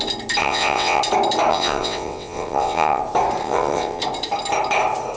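Pipe wrench working a black iron riser into a fitting on top of a steel heating-oil tank: repeated metallic clinks and scraping as the jaws bite and the pipe turns in its threads.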